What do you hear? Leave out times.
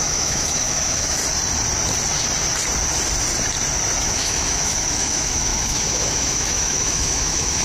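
Steady insect chorus: one unbroken high-pitched shrill tone.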